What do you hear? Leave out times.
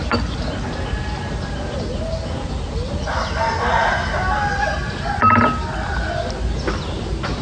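Chickens calling in the yard, a rooster crowing among hens clucking.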